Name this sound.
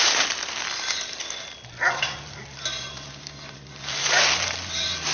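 serval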